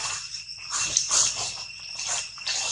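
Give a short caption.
Steady high-pitched insect chorus holding two tones, over irregular rustling of leaves and plants as a monkey forages through undergrowth.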